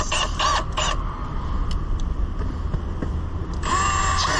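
Cordless drill boring into the sheet-metal side panel of a van: a few short bursts of motor whine near the start, then a longer run under load near the end, its pitch wavering as the bit bites. A low rumble sits underneath throughout.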